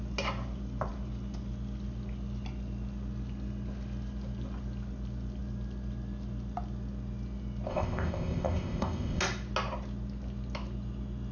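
A metal spoon clinking and scraping against a plate and pan while chicken pieces in gravy are served, a few sharp clinks with the loudest about nine seconds in, over a steady low hum.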